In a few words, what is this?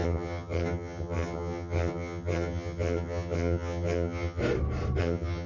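breathing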